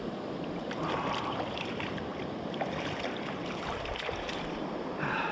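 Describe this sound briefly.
Stream water flowing steadily past the bank, with a few small splashes and knocks as a hand holds a trout in the shallow current.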